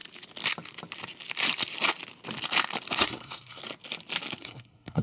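The plastic wrapper of a 2018 Diamond Kings hobby pack crinkling as it is torn open and handled, with many sharp little crackles. A single low thump comes near the end.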